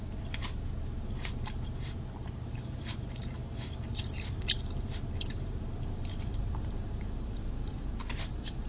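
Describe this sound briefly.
A person chewing and biting into green grapes, with many small crisp clicks from the mouth. A steady low hum runs underneath.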